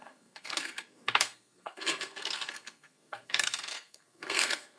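Coins clinking and jingling as they are picked up and handled, in about six short bursts with quiet gaps between.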